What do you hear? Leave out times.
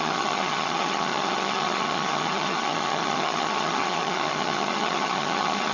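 Carlin gas conversion burner starting up: its blower fan running steadily with a faint whine.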